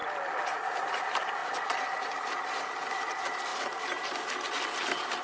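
Homemade belt-driven char grinder running, a steady motor whine under a constant clatter of charcoal chunks being crushed. Near the end, more char is tipped from a metal bucket into its hopper.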